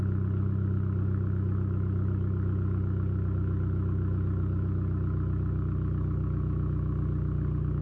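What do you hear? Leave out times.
Straight-piped exhaust of a 2014 Fiat 500L's 1.4-litre turbo four-cylinder, with both muffler and resonator removed.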